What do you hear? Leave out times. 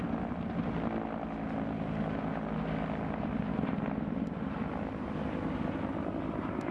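CAL FIRE Bell UH-1H Super Huey firefighting helicopter flying close overhead, its single turbine engine and two-bladed main rotor running steadily and loud.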